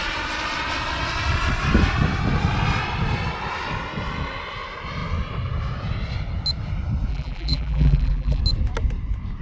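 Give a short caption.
Small gas turbine jet engine (Xicoy X-45) of an RC model jet whining in flight.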